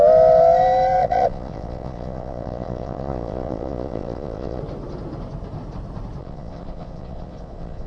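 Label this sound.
steam train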